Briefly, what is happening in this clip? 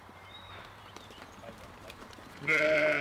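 Sheep bleating.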